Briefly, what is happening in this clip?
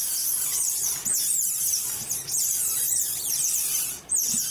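A group of Asian small-clawed otters, week-old pups among them, giving a dense, unbroken chorus of rapid high-pitched squeaking chirps, many voices overlapping.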